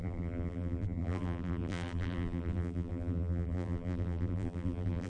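Ice hockey game heard from beside the goal: a steady low rumble of the rink, crossed by scattered sharp clicks and knocks of sticks, skates and puck on the ice. A single steady high whistle tone fades out within the first second.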